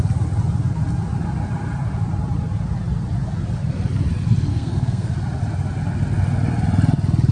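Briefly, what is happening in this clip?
Road traffic: engines of passing vehicles, a steady low rumble with no break.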